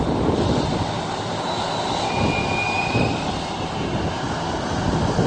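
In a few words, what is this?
jet engine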